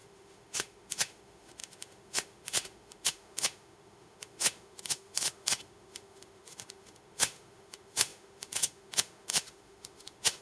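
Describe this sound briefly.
Small flint (ferro rod) fire starter on a paracord bracelet being struck again and again with its striker.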